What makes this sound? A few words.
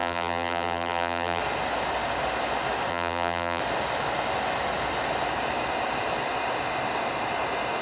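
heat gun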